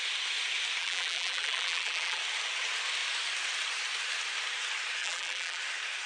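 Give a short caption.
Märklin model train running on the layout's track.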